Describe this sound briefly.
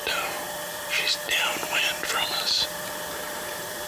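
Hushed whispering in short bursts, separated by quiet stretches with a faint steady hum underneath.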